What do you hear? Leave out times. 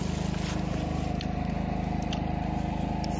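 An engine running steadily at idle, a low even drone with a fast regular pulse. A few light clicks sound over it.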